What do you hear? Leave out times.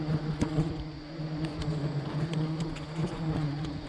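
A swarm of honeybees buzzing around a wild hive: a steady, wavering drone with scattered faint clicks.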